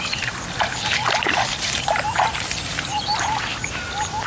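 Shallow paddy-field water sloshing and splashing in irregular bursts, with faint short chirps repeating in the background.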